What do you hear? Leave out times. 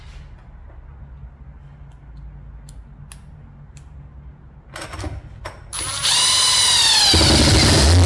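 Cordless drill-driver driving a screw.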